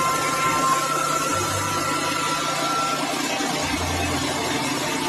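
KD 550 HM mini rice mill running steadily while milling paddy, a constant dense mechanical din from its drive and milling rotor. A faint thin whine fades out about halfway through.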